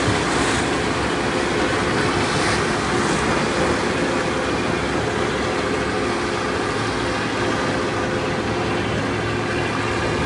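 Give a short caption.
Waves washing and wind on the microphone over the steady hum of a passing shrimp trawler's engine.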